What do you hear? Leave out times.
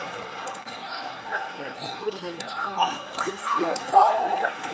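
Basketball bouncing on a hardwood gym floor, with many short sharp strikes throughout, over the voices of players and spectators in the gym.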